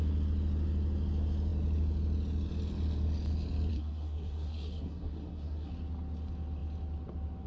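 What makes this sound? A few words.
motorboat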